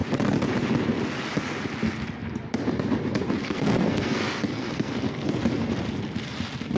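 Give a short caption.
Aerial fireworks display firing continuously: a dense, unbroken run of loud bangs from shells and multi-shot batteries bursting overhead.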